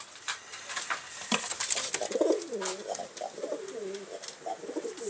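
Domestic pigeons cooing in a pigeon loft: a run of low, wavering coos begins about a second in and carries on, the courtship cooing of birds pairing up. A few light clicks and taps come before it.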